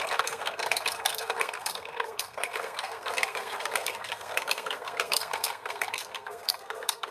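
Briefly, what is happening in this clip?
Plastic balls rolling and clattering down a plastic building-block marble run, a dense, continuous rattle of many small clicks.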